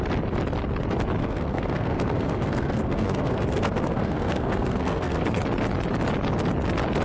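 Heavy wind noise buffeting the camera's microphone on a Honda VFR1200F motorcycle at speed, with the bike's V4 engine running underneath. The sound is loud and steady throughout.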